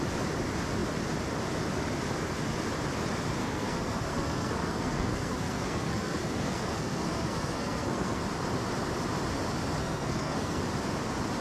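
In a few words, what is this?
noise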